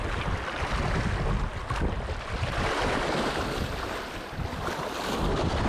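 Sea waves surging and washing over a rock, with wind buffeting the microphone. The wash swells about two and a half seconds in and again near the end.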